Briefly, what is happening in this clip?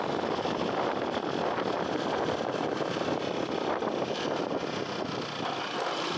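Steady rush of wind over the microphone mixed with the engine of a small motorcycle being ridden at road speed.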